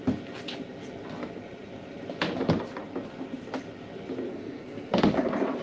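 Portable compressor fridge-freezer being turned around on top of a wooden crate: several knocks and scrapes of the cooler's case against the wood, with a longer, louder scrape about four and a half seconds in.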